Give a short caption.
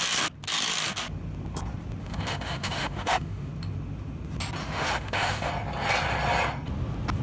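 Workshop handwork on a wooden vise: a string of short high squeaks and light knocks.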